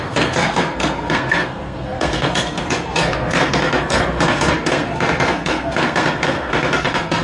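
Two metal spatulas chopping and scraping ice cream against a frozen steel cold plate for rolled ice cream: a quick run of metallic taps, about four or five a second, with a short break about a second in.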